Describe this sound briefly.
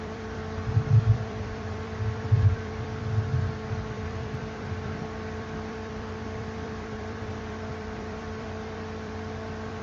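Steady electrical hum with several fixed tones over faint hiss.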